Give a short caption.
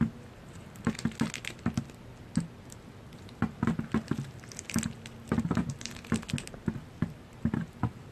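Hands squeezing and kneading very sticky slime packed with Orbeez water beads.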